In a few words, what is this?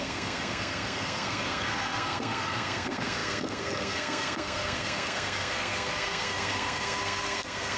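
metal plates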